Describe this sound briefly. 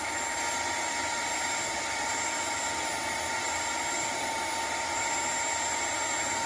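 Carpet extractor running: a steady motor whine over an even rushing hiss of suction.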